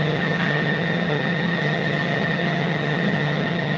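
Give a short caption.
Steady high-pitched turbine whine over a constant rushing roar, typical of jet engines or gas-turbine ground equipment running at a fighter jet base.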